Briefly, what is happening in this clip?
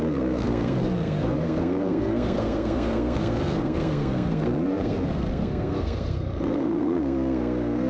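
Motocross bike engine heard close from an onboard camera, loud, its pitch rising and falling over and over as the throttle is opened and closed around the track, with occasional knocks from the rough ground.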